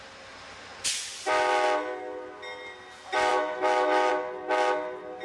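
Amtrak P42 diesel locomotive's air horn sounding as the train departs, after a brief hiss of air. It gives one blast of about half a second, then five short toots on the same chord.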